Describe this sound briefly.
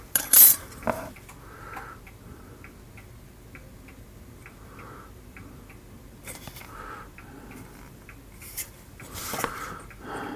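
Workbench handling noise.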